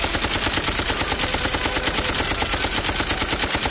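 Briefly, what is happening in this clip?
Film-soundtrack belt-fed machine gun firing one long, unbroken burst of rapid, evenly spaced shots without stopping, the movie cliché of ammunition that never runs out.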